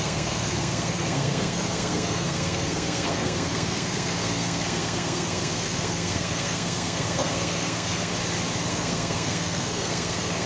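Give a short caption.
Steady hum of an electric water-pump motor, with a few steady tones.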